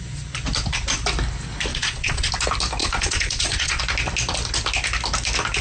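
Light, irregular clicking of the mixing ball rattling inside a paint pen as it is shaken to mix the paint.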